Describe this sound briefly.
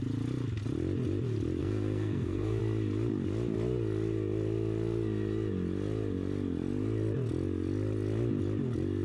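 Single-cylinder four-stroke engine of a 140cc YX pit bike being ridden, its revs rising and falling with the throttle.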